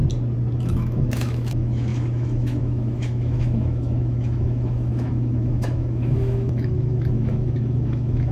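A person chewing jelly sweets, with small clicks and rustles from the plastic snack bag, over a steady low hum.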